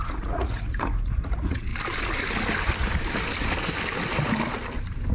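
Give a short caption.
Water splashing and trickling in irregular splashes, the sound of water being worked by hand in a muddy hole while digging out crabs.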